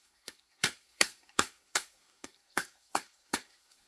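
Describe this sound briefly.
Machete striking and chopping bamboo.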